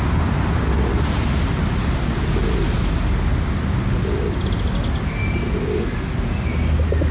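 Pigeons cooing in soft low calls repeated every second or so, with a few short high bird chirps and a steady low background rumble.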